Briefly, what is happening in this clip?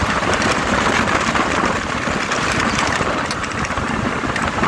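Steady road and wind noise from a bus driving at speed, heard through an open window, with the vehicle's engine running underneath.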